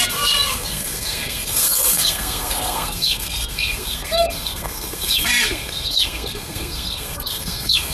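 Animal calls: repeated short high chirps and quick warbling trills, coming every few seconds.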